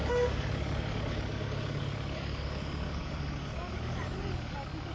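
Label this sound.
truck engine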